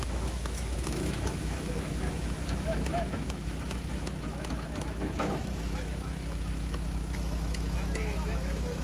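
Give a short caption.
Excavator's diesel engine running steadily at a low hum as its bucket tips wet concrete into rebar formwork, with many voices chattering over it.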